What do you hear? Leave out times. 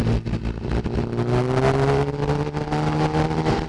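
Sport bike engine through an Austin Racing aftermarket exhaust, running in gear while riding.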